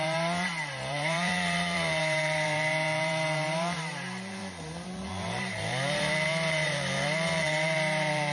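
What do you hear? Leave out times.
Two-stroke chainsaw at high revs ripping lengthwise along a long timber beam to cut a board.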